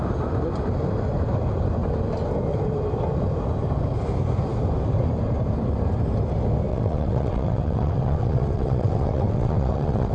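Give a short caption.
A CSX mixed freight train's cars (boxcars, covered hoppers, tank cars and flatcars) rolling past at close range: a steady, loud rumble of steel wheels on the rails.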